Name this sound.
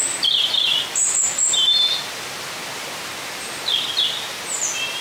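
songbird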